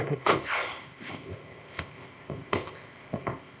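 Pieces of chipboard and tape being handled on a tabletop: a handful of sharp taps and knocks, the loudest about half a second in, with quieter handling noise between.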